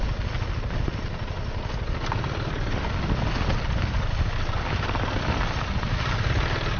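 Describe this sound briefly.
Piaggio MP3 500 three-wheel scooter's single-cylinder engine running as it rides off along a dirt road, with tyre and gravel noise from the front wheels.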